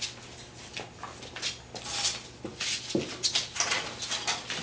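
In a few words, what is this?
puppy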